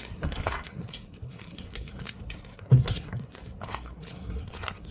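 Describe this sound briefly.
Slime mixed with air-dry clay and fishbowl beads being squeezed and pressed by hand: a dense run of small crunching clicks and crackles, with a few louder pops now and then.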